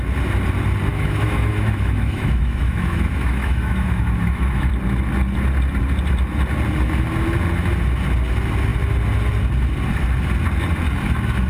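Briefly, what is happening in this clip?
Street stock race car's engine at racing speed around a short oval.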